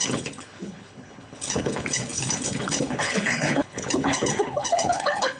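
Small dog vocalizing as it shakes a ball toy hard with its head, with quick rattling knocks from the toy and its collar, busiest from about one and a half seconds in.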